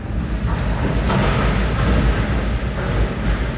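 Empty autorack freight cars rolling past: a steady rumble and rail noise that grows louder about half a second in.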